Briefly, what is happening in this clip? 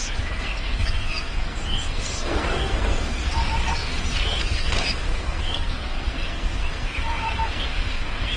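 Bush ambience: a chorus of birds chirping and trilling.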